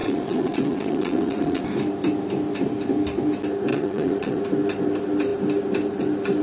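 Several sharp ticks a second, unevenly spaced, over a steady electrical hum; both start and stop abruptly.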